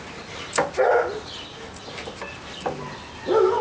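A dog barking: one short, loud bark about a second in and a longer, drawn-out one near the end.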